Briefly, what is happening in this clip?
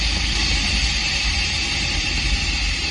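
Trapped air hissing out of the open bleed valve of a shut-off panel radiator, a steady hiss that slowly fades. The trapped air is why the radiator heats only at the bottom.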